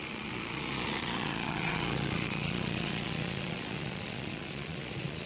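A motor vehicle's engine passing by, swelling to its loudest about two seconds in and then fading away.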